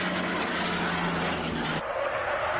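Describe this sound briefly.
Jet engine noise of a Eurofighter Typhoon fighter flying past.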